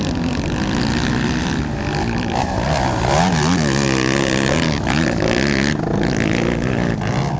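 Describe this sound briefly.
Racing ATV (quad) engines revving hard as two quads race past at close range.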